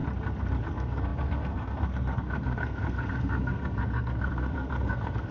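Engine of a small boat running steadily at low speed, an even drone with a fast, regular beat.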